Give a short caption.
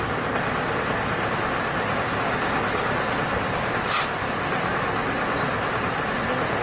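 Heavy diesel truck and transport equipment running steadily, with voices in the background.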